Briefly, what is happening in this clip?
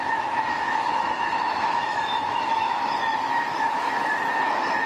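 BNSF intermodal freight train's double-stack container and trailer cars rolling past at speed: a loud, steady rush of wheels on rail, with a continuous high-pitched squeal from the wheels.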